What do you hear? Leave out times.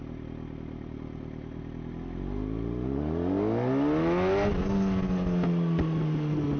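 Stage-3 tuned Kawasaki Ninja ZX-6R's inline-four engine accelerating: a steady low note.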